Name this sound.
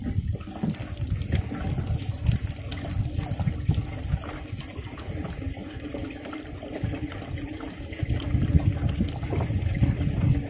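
pouring water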